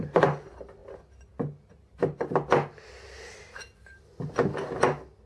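Aluminium plates clinking against each other and knocking down onto a wooden table as they are set upright, in several short clusters of knocks.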